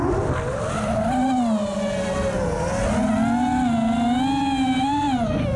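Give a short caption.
Brushless motors and propellers of a 5-inch FPV racing quadcopter (ImpulseRC Reverb with Mr. Steele Silk V2 motors), heard from a camera on the quad itself, whining with a pitch that rises and falls with the throttle.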